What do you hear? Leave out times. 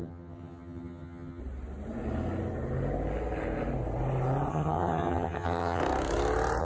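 Car engines revving hard as cars pull away and accelerate, the pitch climbing and dropping back through gear changes in two runs.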